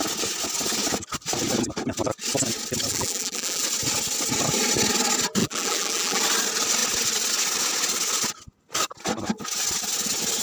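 Wire pan scrubber rubbed hard back and forth over the metal of a washing-machine drum, scouring off limescale and oxide deposits. A steady rasping scrape, which breaks off briefly about eight and a half seconds in and then resumes.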